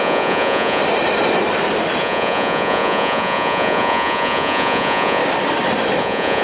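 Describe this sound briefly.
Freight train cars rolling past on jointed track with a steady clatter of wheels.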